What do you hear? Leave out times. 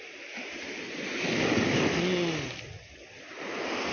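Strong surf breaking on a pebbly shore. Waves crash and wash up.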